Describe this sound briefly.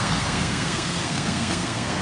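Steady outdoor background noise, an even hiss with a low steady hum underneath and a few faint ticks.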